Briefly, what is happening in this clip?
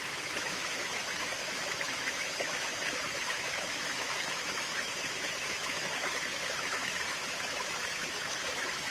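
A small mountain stream spilling over rocks in a low cascade into a shallow pool: a steady splashing rush of running water.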